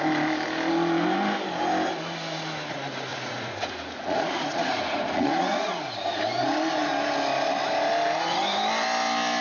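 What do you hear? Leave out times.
Rally cars driven hard on loose gravel: the engines rev up and drop back again and again through gear changes, with tyres scrabbling and sliding.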